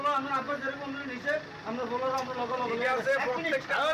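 A man talking continuously, with no other clear sound.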